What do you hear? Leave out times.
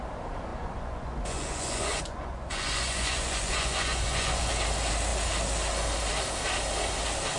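Airbrush hissing as it sprays model paint in several long bursts.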